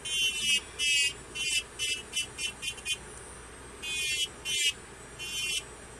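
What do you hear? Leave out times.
Electric nail file (e-file) running, its bit grinding around the cuticle and sidewall of a fingernail: a high whine that comes and goes in short bursts as the bit touches and lifts off the nail, over a steady low motor hum.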